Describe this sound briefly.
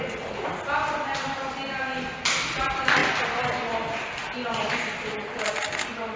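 Voices calling out in a large, echoing training hall, with a few sharp knocks and thuds in between.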